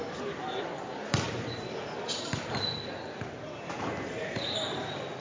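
Basketball bouncing on a hardwood gym floor, with one sharp thump about a second in and a few lighter ones after, over faint, indistinct crowd chatter in the gym.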